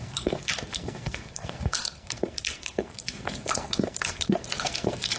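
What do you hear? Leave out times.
Close-miked biting and chewing of a solid chocolate bar: irregular sharp snaps and clicks as pieces break off between the teeth, with wet mouth sounds between them.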